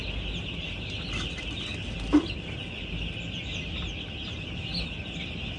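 A large flock of young chicks peeping continuously, a dense chorus of high chirps. A single sharp knock sounds about two seconds in.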